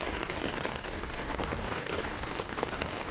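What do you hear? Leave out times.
Steady rain falling on a flooded rice field, a dense even hiss of many small drops striking the water.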